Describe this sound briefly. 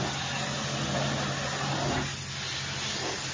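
High-pressure car-wash wand spraying water into an engine compartment: a steady hiss of spray spattering off the engine, with a constant low hum underneath.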